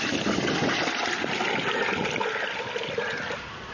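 Water pouring in a thick stream from a plastic pot into a metal cooking pot, a steady splashing rush that ends shortly before the end.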